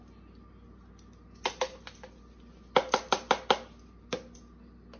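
Sharp hard taps as a nearly empty spice container is knocked over a bowl to shake out the last of the onion powder: two about one and a half seconds in, then a quick run of five about three seconds in, and one more a little later.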